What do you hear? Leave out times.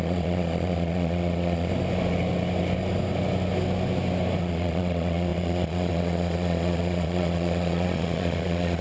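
Case IH 305 Magnum tractor's diesel engine running steadily under way, heard from the grain cart it is pulling.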